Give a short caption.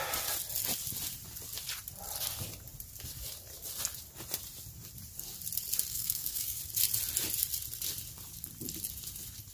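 Dry fallen leaves crunching and rustling underfoot, in faint, irregular crackles.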